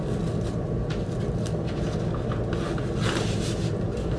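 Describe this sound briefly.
Handling noise as a vinyl LP is worked out of its packaging and sleeve.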